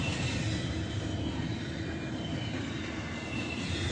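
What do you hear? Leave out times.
Union Pacific double-stack container train passing close by: a steady rumble of steel wheels on rail with scattered clicks and a faint high wheel squeal.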